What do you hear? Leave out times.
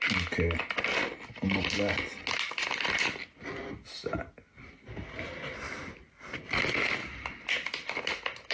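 A flavour-pod packet being handled, crinkled and torn open by hand: a run of crackling rustles and small tearing sounds.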